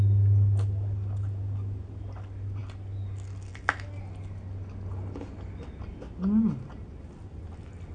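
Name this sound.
airplane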